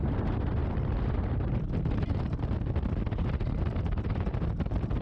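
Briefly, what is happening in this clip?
Heavy wind buffeting the microphone over a bass boat's outboard motor running at speed on open water.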